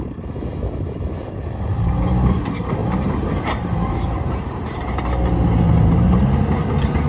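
New Holland D95B XLT hydrostatic crawler dozer's diesel engine running as the machine drives and turns. The engine note strengthens about one and a half seconds in and rises louder under load about five and a half seconds in, with a few short clanks from the steel tracks.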